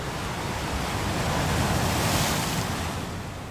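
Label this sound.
rushing noise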